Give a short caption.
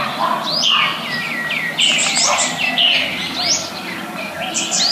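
Several birds chirping and singing, a busy, overlapping stream of short, quick falling notes.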